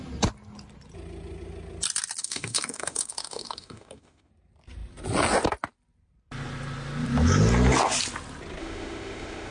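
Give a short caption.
A car engine idling close by while a tyre slowly rolls over and crushes small objects.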